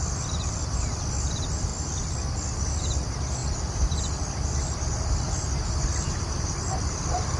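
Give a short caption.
High, steady chirring of insects over a low rumble of background noise.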